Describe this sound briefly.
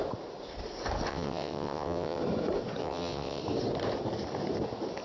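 Paper pages of a book being leafed through and handled.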